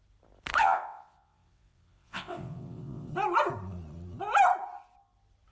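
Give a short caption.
A dog barking in a play bow, an invitation to play: a quick pair of sharp barks, a single bark.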